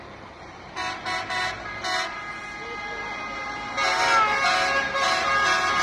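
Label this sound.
tractor horn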